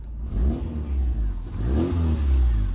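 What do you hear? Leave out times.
Fiat Uno SCR's engine being revved in a string of short blips over a steady idle.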